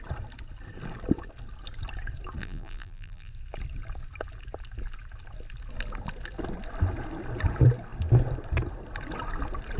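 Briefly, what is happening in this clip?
Underwater sound on a scuba dive: gurgling water and bubbles with irregular low thumps that swell several times, likely the diver's exhaled bubbles.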